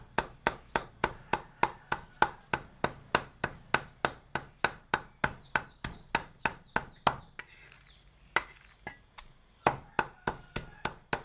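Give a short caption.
Cleaver chopping raw frog, bones and all, on a thick round wooden chopping board, mincing it fine.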